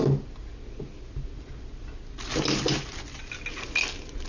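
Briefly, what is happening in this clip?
Clear plastic packing bags crinkling as small parts of a binocular phone mount are unwrapped.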